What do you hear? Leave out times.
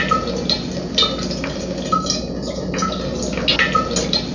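Water dripping: about a dozen separate plinking drops at irregular intervals, each a short click with a brief ringing tone.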